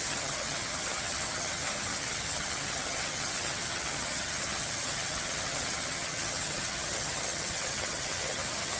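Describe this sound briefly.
Waterfall, a steady rushing of falling water.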